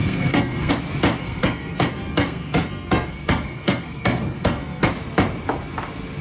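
Hand hammer beating a red-hot piece of steel on a round steel block: about fourteen quick, even blows, close to three a second, each with a bright metallic ring, then two lighter taps, and it stops.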